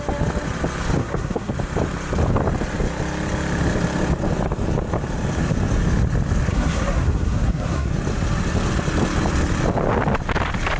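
Wind buffeting the microphone over the low rumble of a vehicle travelling along, with a stronger gust of hiss near the end.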